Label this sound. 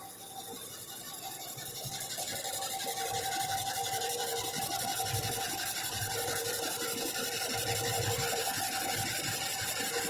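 lathe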